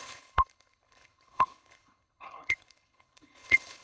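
Crinkling of a Doritos chip bag being handled, broken by four sharp clicks evenly spaced about a second apart.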